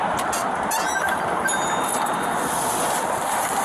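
A car door clicking open over a steady outdoor hiss of wind and traffic, followed by a short run of quick, high pings at one pitch.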